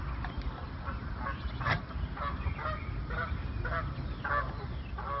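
Geese honking over and over, about two calls a second.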